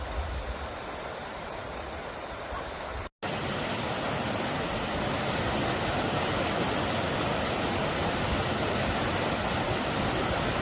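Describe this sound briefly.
A shallow rocky mountain stream burbling, with low gusts of wind bumping the microphone.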